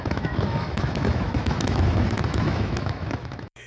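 Fireworks going off: a continuous low rumble of bursts dotted with many sharp crackles and cracks, cutting off suddenly shortly before the end.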